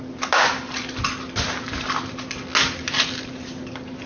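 Cardboard toy packaging being pulled apart and handled: several short tearing and scraping rustles.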